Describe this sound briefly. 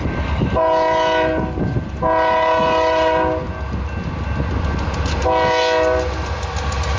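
Union Pacific freight train's lead locomotive, a GE AC4400CW, sounding its multi-note horn in a series of blasts that ends long, long, short, long: the grade-crossing warning. The final long blast runs as the locomotives pass.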